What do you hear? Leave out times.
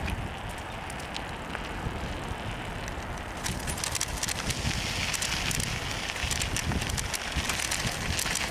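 Wind buffeting the microphone of a camera riding on a moving bicycle, with the bike's rattles and clicks as its tyres roll along the path.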